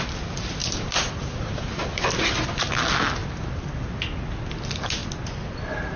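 A framed picture handled on a bar counter: light rustles and a few small clicks and knocks, with a longer rustling stretch about one and a half to two and a half seconds in.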